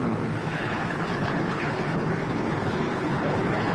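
Steady outdoor street ambience on a location film soundtrack: a constant low rumble and hiss with no distinct events.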